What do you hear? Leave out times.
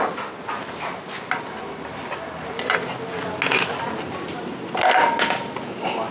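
Metal hand tools clinking and clanking against metal, a string of scattered sharp clicks and knocks.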